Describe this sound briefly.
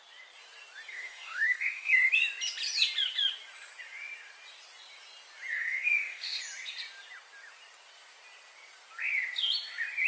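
Small birds chirping and calling in quick clusters of short notes, on and off.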